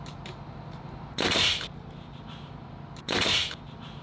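Pneumatic framing nailer firing twice, about two seconds apart, driving nails through a wooden top plate into the wall studs: each shot is a sharp bang with a short burst of air.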